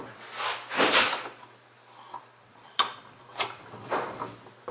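Metal clunks and scrapes as a Honda S2000 CV axle is shifted and clamped in a steel bench vise. A sharp click comes about two and a half seconds in, then a few lighter knocks.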